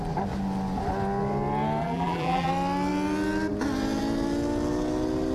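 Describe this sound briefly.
Sport motorcycle engine under way at highway speed with heavy wind rush.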